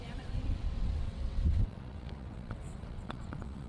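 Wind buffeting the microphone outdoors, gusting louder and then cutting off abruptly about two seconds in. After that comes quieter open-air background with a few faint clicks.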